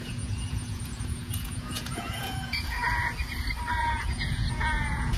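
A chicken calling: about five short clucking calls in a row, starting about one and a half seconds in, over a steady low rumble.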